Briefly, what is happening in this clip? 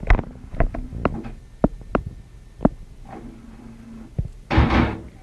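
A kitten's paws striking and batting at the glass-fronted shelf of a TV stand: a string of sharp separate taps and knocks.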